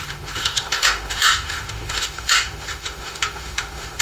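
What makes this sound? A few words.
plastic packaging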